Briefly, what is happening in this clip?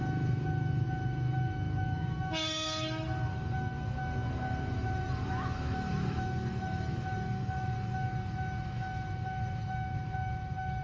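KAI Commuter electric commuter train running slowly with a steady low rumble, over a steady high two-note tone.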